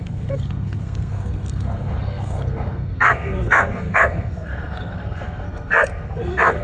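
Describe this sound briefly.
Young American Pit Bull Terrier giving seven short, high barks or yips in three clusters.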